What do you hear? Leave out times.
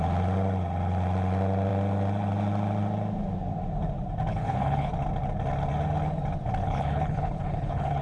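Chevrolet C6 Corvette V8 exhaust through a Billy Boat PRT axle-back, heard close at the quad tips while driving.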